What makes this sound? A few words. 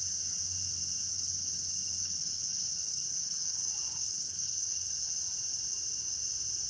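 insects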